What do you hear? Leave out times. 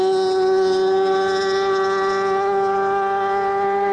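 Racing hydroplane engine running at high speed: a loud, steady high-pitched whine with a slight wobble in pitch.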